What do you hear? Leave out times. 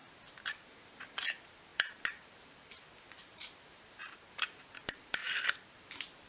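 A thin wooden stick scraping and tapping against the inside of a small glued wooden carcass in short, irregular scratches, clearing out excess glue.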